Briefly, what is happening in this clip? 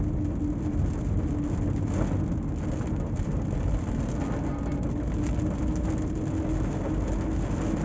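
Toyota Allion driving, heard from inside the cabin: a steady low rumble of engine and road noise with a hum that drifts slightly in pitch.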